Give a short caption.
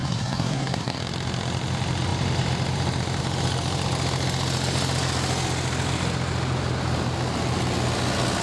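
Vintage farm tractors' diesel engines running steadily as a procession of tractors drives past one after another, the sound swelling as each nears and passes close.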